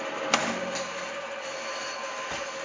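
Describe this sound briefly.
Axminster SC2 mini lathe running with a steady whine while a parting tool cuts 316 stainless steel.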